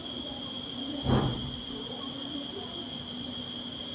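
A hand smoothing folded cotton print fabric on a table: a soft, brief rustle of cloth about a second in, over a faint steady high-pitched tone.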